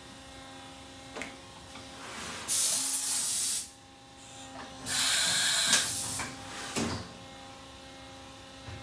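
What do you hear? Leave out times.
Automatic tool change on a Doosan Puma MX3000 CNC turning center: four short bursts of compressed air hissing, in two pairs, with a few clicks and knocks between, over the machine's steady electrical hum.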